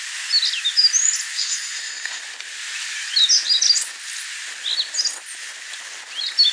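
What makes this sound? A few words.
bird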